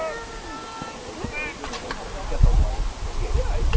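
A faint, distant, high-pitched shouted call held for about a second, then a brief higher call a moment later, with a low rumble near the end.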